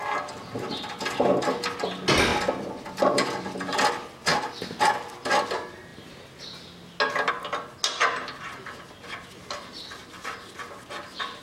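Irregular metallic clicks and clinks as nuts are run onto the studs of the exhaust front-pipe flange under a Toyota Harrier, refitting the exhaust pipe.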